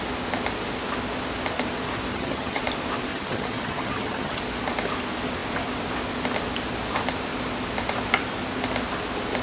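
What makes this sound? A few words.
key click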